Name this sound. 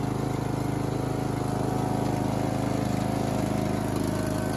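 lawn mower engine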